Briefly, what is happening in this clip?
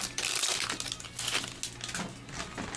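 Foil wrapper of a 2022 Topps Inception baseball card pack crinkling and tearing as it is ripped open by hand.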